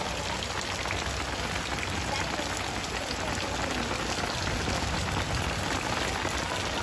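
Rain falling steadily: a constant hiss dotted with many small drop ticks.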